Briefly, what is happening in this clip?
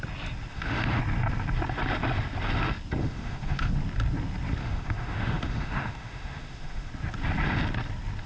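Wind buffeting the microphone and water slapping against a plastic kayak hull.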